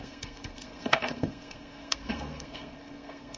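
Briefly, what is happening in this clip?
Small scattered clicks and taps of a precision screwdriver and tiny metal parts against an iPhone 4's frame during reassembly.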